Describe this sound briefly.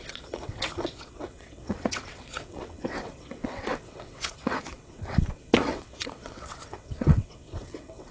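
Close-miked eating: irregular chewing and crunching as mouthfuls of rice, sweet-soy chicken and petai beans are eaten by hand, with short sharp crackles and clicks scattered throughout.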